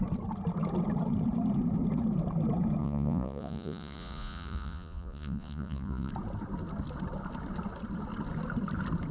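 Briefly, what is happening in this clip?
Scuba diver breathing through a regulator underwater.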